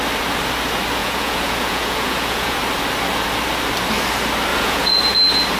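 Steady hum of room ventilation from an air conditioner and fan. Near the end comes a short run of high beeps from a workout interval timer.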